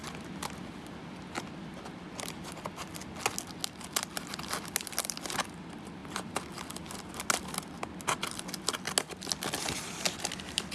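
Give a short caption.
Plastic film, packing tape and cardboard of a parcel being handled and pulled open: crinkling and rustling with many irregular sharp crackles.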